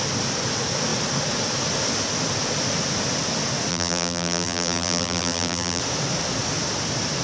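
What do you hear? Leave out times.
Turbulent canal water rushing out through the sluice gates of a regulator and churning below them: a loud, steady rushing noise with no change.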